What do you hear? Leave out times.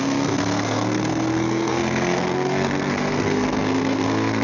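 Twin-turbocharged Ford Mustang engine running under load on a chassis dyno, its rear tyres spinning the rollers, loud enough that onlookers cover their ears. Engine speed builds slowly and steadily, with a high whine climbing in pitch throughout.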